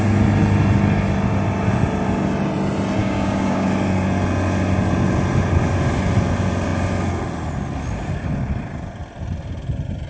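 Mahindra Getaway pickup's engine running steadily under load as it drives through soft sand. The engine note fades after about seven seconds as the truck pulls away.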